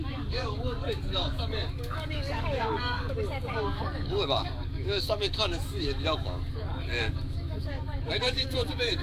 福澳碼頭, Nangan Township - In the cabin
In the cabin, Tourists